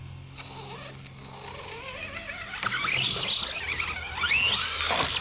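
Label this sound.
RC truck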